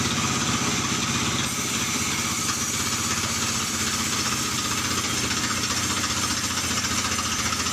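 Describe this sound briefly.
Stationary band sawmill running steadily while its blade rips lengthwise through a large albasia (sengon) log: an even, continuous mechanical drone with a hiss of cutting over it.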